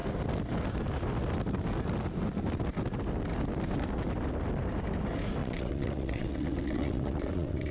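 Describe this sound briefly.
Two-stroke Derbi Senda moped with a Stage6 88cc kit running on the road, with wind rushing over the microphone.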